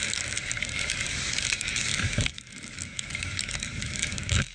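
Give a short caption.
Quad bike (ATV) running on a snowy trail.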